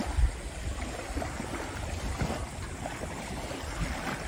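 Small waves lapping in shallow water at the shoreline, with wind buffeting the microphone in low thumps a few times.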